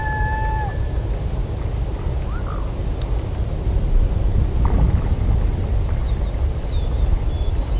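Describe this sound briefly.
Gulls calling now and then over a steady rumble of wind on the microphone.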